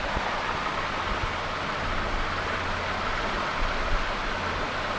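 Onion and garlic paste frying in hot mustard oil in a kadhai, a steady sizzle as it is stirred with a spoon.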